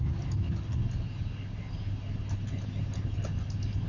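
Irregular keystrokes of typing on a computer keyboard, over a steady low hum.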